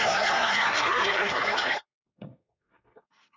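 Studio audience laughing and clapping, a crowd of mixed voices, which cuts off suddenly about one and a half seconds in.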